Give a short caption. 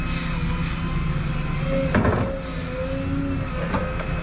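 Excavator's diesel engine running under working load, its pitch shifting as the hydraulics work, with a few knocks and clunks.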